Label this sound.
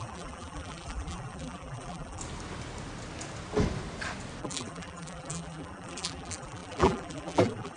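rain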